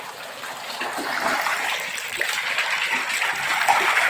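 Steady rushing of water running or splashing into a fishing pond, growing a little louder about two seconds in.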